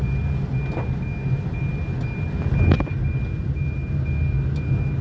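Car running on a wet road, heard from inside the cabin, with a steady low engine-and-road rumble. Three knocks come about two seconds apart, the loudest about halfway through, and a faint high beep repeats about twice a second.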